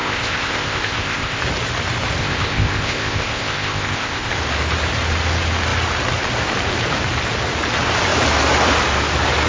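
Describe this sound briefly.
Stormy seaside ambience.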